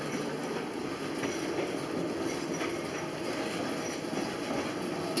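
Vintage electric streetcar running along the track, heard from inside the car: a steady rumble of steel wheels on rail with a few clicks, one of them near the end.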